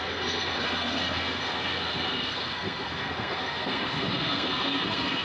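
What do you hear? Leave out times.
Passenger coaches of a departing train rolling past close by: steady wheel-on-rail rumble with clacking over the rail joints and a few sharp clicks.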